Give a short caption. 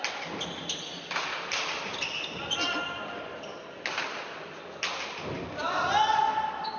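A pelota rally in an echoing hall.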